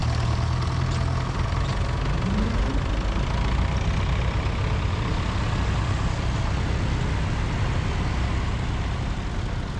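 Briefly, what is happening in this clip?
Vintage tractor engines running as tractors drive past one after another.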